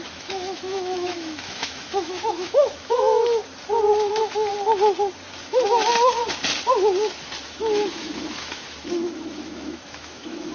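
Bees buzzing in a string of drones that waver and bend in pitch as they fly close by. There is a brief rustle of undergrowth about six seconds in.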